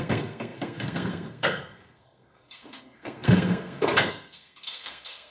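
Refrigerator wire shelves being pulled out of their rails, clattering and scraping against the plastic liner, in two spells with a short pause between them.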